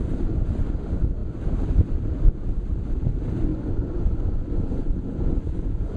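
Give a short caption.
Wind buffeting the microphone.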